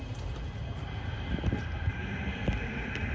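CT251 metro train pulling out: a steady low rumble of wheels on rail with a few knocks around the middle, and a motor whine of several steady tones coming in about halfway.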